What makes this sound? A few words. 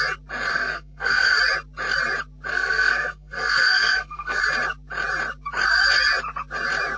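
barn owl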